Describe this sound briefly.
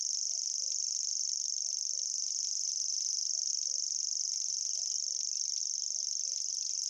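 Common grasshopper warbler reeling: a continuous high, insect-like trill held on and on without a break.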